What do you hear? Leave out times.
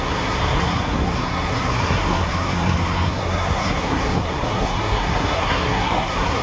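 Road noise heard while riding a motorbike through dense traffic: a steady mix of engine noise, tyre noise and passing cars and motorbikes, with wind buffeting the microphone.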